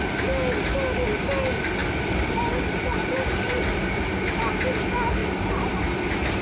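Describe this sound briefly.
Vande Bharat Express electric multiple-unit train running past, a steady rumble and rush of wheels on rails that keeps on without a break, with a few faint steady high tones above it.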